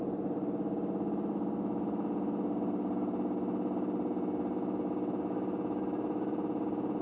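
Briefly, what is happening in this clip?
Front-loading washing machine running.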